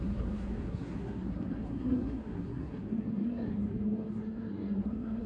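Hong Kong double-decker tram running along its street tracks, heard on board from the upper deck as a steady low rumble.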